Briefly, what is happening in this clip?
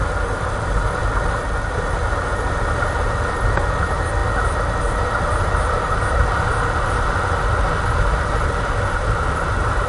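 Motorcycle engine running steadily as the bike rides along at an even pace, picked up by a handlebar-mounted camera along with a low, constant rumble of wind and road noise.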